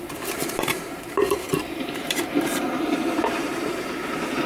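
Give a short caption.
Light clicks and knocks of a steel-and-wood bending jig being handled and moved, half a dozen separate small impacts, over a steady low background hum.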